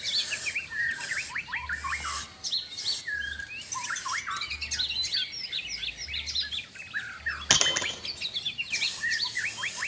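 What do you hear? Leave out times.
Birds chirping and singing throughout, many short rising and falling calls, with scattered sharp clicks.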